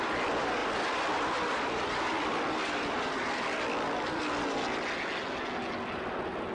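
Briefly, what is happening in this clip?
NASCAR Modified race cars' V8 engines running at speed on the track, a steady drone of several cars together.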